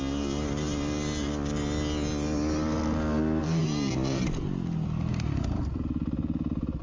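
Dirt bike engine running at high revs close to the microphone, its note holding steady and then falling in pitch about three and a half seconds in. Lower, choppier running follows, and the sound drops away sharply at the very end.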